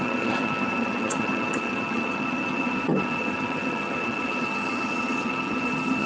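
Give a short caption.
A few clicks and knocks of handling at a pen-turning lathe.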